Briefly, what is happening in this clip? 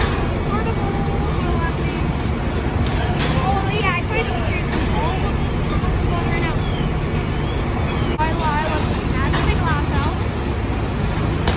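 Fire truck's diesel engine running steadily as a constant low rumble, with indistinct voices murmuring over it.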